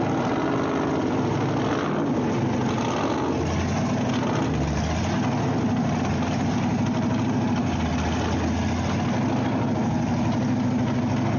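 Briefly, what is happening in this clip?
Polaris side-by-side engines revving as they wade through deep water.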